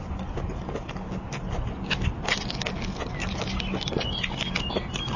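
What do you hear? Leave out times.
Close-miked chewing of squid and fresh leafy greens: irregular wet smacks and crunchy clicks from the mouth, picked up by a clip-on microphone held just in front of it.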